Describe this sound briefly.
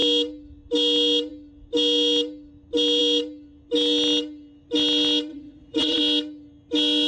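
HELLA Supertone twin high- and low-tone car horns sounding in the panic-alarm pattern.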